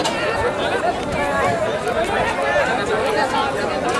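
A crowd chattering: many voices talking at once, with no single speaker standing out.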